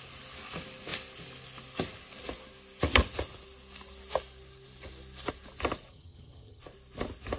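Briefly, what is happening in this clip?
Chicken pieces frying in oil in a pan.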